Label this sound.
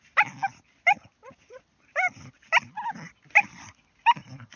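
dog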